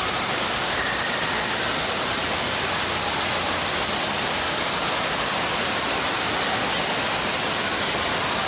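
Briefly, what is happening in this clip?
Steady rushing noise of falling water in an indoor waterpark hall: spray and water pouring from a water-play structure, echoing under a large roof.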